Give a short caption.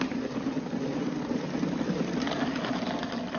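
Hand-cranked plastic salad spinner whirring as its basket spins washed leafy greens dry.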